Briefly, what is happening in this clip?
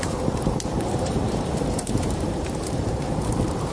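Layered rain-and-fire ambience: steady heavy rain with a continuous low rumble, scattered with sharp crackles and pops of a wood fire. A steady, slightly wavering tone runs underneath.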